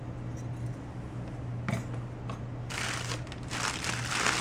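Newspaper wrapping crinkling and rustling as a wrapped piece is unwrapped by hand, starting about three seconds in, after a couple of faint clicks.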